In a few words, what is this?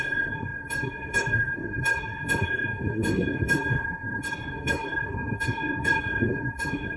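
level crossing bell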